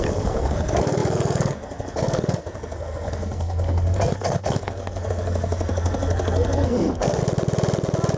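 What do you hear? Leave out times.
Electric gel blasters firing on full auto in bursts, a fast mechanical rattle.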